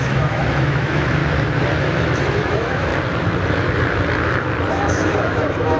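Several motocross bikes racing around the track, their engines blending into a steady, dense drone, with people's voices mixed in.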